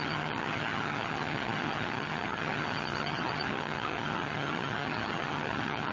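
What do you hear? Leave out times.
Water pouring through two opened dam spillway gates and churning in the river below: a loud, steady roar.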